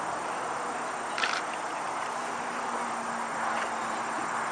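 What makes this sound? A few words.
ambience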